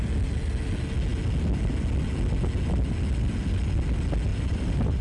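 Loud wind buffeting on the microphone of a mountain bike rider moving at speed, a heavy steady rumble, with a few faint ticks and rattles.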